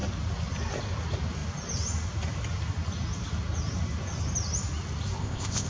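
A bird repeating a short high call that dips and rises in pitch, about once a second, over a steady low rumble of outdoor background noise.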